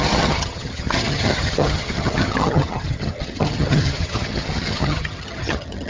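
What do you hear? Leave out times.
Mountain bike rolling down a dirt singletrack covered in dry leaves: steady tyre and leaf noise with a rushing rumble, and scattered sharp knocks and rattles from the bike over bumps.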